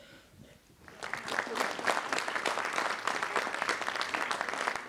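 Audience applauding in a hall, starting about half a second in and carrying on steadily.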